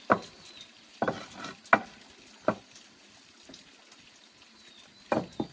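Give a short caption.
Wooden boards knocking and clattering as they are handled, set down and stacked on a wooden plank floor, in irregular clusters of sharp knocks with short gaps between.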